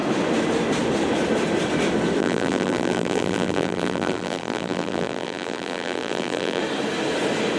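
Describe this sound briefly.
Freight cars of a CN manifest train (tank cars, gondolas, covered hoppers) rolling past, with steel wheels clattering steadily on the rails over a constant rumble.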